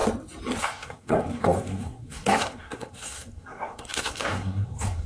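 Clear plastic clamshell food container being handled and opened, crackling and snapping in a run of short sharp clicks.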